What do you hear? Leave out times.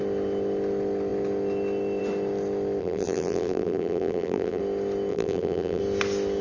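A steady hum of several fixed low pitches, unchanging throughout.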